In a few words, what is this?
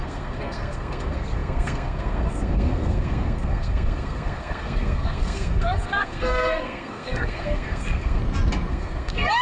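scream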